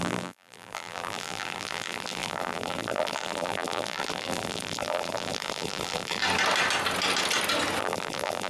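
Fired clay roof tiles clinking and clattering in scattered small knocks as they are handled and stacked, over a steady low machine hum in the tile factory. A brief room hum cuts off abruptly about half a second in, before the clatter fades in.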